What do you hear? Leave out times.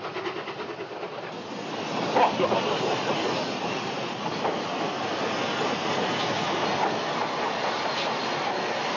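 Narrow-gauge steam train rolling past.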